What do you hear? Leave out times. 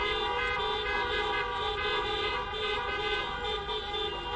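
Many car horns honking at once, long held blasts and shorter toots overlapping in a continuous din, as in a horn-honking protest, over a low traffic rumble.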